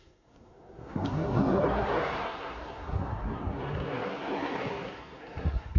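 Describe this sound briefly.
Small sea waves breaking and washing up a sandy beach.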